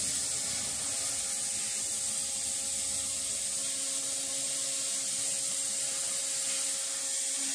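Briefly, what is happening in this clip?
Oxy-fuel cutting torch on a CNC torch table hissing steadily as it cuts steel plate, with a machine whine underneath whose higher tones come and go as the gantry moves.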